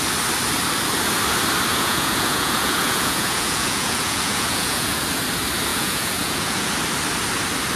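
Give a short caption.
Fast-flowing mountain river rushing steadily, one even wash of water noise.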